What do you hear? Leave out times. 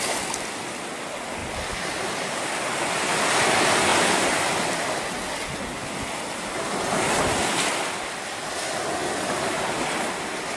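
Sea surf breaking and washing up a sandy beach.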